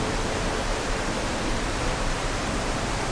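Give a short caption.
Steady rush of water from the artificial waterfall and stream of an otter exhibit.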